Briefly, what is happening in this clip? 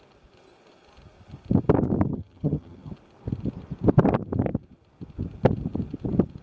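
Wind buffeting the camera microphone in loud, irregular gusts.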